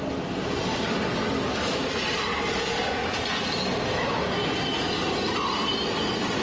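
Loud, steady rush of wind and water spray from a flight-simulator ride's soundtrack as the flight skims low over water, with a low rumble underneath.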